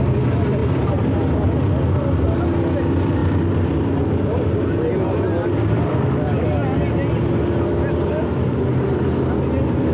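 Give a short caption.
A pack of dirt-track sport modified race cars running laps, several V8 engines layered together. Their pitch rises and falls as the cars accelerate and back off around the oval.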